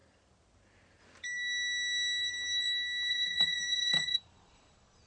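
Continuity beeper of a Klein Tools CL380 clamp meter sounding one steady high beep for about three seconds while the test leads touch the subwoofer terminal, signalling a very low resistance of about 1 ohm. A few light clicks of the probes come before and near the end of it.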